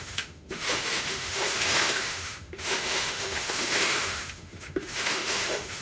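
Folded paper slips rustling as hands stir and dig through them in a plastic bowl, in several swells with brief pauses between.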